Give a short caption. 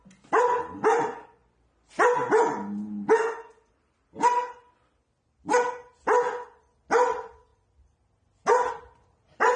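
Long-coated German Shepherd puppy barking in alarm, over and over: sharp single barks and quick runs of two or three, with short pauses between.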